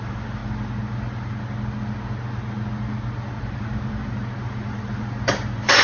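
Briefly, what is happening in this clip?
A steady low electrical hum.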